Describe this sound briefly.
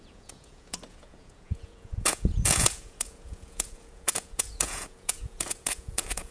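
Stick-welding arc fed by car batteries wired in series at 36 volts, sputtering in short crackling bursts as the rod is struck against a steel tube and keeps breaking off.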